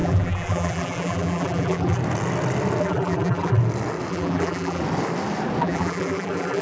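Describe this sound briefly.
Demolition derby cars' engines running loudly and continuously across the arena floor.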